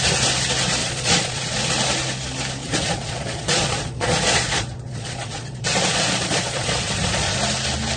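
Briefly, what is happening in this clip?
A thin crinkly wrap sheet rustling and crinkling as it is pulled over hair and tucked in around the head.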